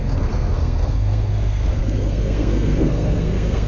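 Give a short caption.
Motorcycle engine running steadily under way, a loud low drone.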